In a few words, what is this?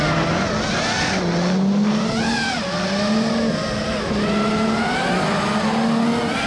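drift car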